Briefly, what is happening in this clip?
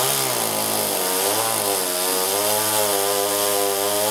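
Chainsaw cutting into Araucaria (monkey puzzle) wood. It gives a few short revs.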